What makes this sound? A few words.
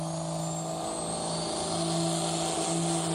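diesel truck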